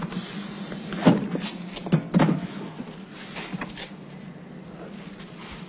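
Luggage being handled at a car's open boot: a few clunks and knocks, the loudest about a second and a half and two seconds in. A steady low hum runs beneath.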